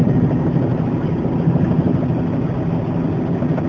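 Bell 206 JetRanger helicopter in flight, heard from inside the cabin: the fast, steady beat of the rotor blades over the even drone of its turbine engine.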